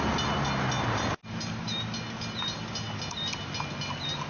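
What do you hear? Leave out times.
Railroad grade-crossing warning bell ringing in a steady repeating pattern, with the crossing stuck activated and no train present.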